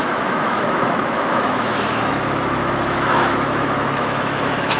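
Steady road and engine noise inside a moving vehicle's cabin, with a low engine hum that settles into a steady drone about two seconds in.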